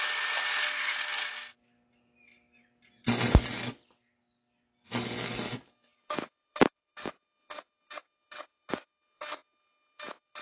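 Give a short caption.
Metalworking power tools one after another: an angle grinder cutting steel flat bar.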